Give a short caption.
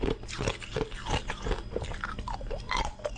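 Close-miked crunching and chewing of hard frozen ice cubes, a dense run of crackling bites one after another.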